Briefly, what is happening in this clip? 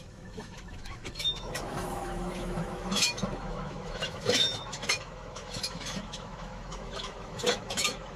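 New Holland TM140 tractor engine running, heard from inside the cab while it drives over the field, with frequent irregular clinks and rattles from loose cab fittings and equipment jolting.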